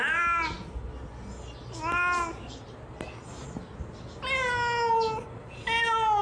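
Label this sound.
kitten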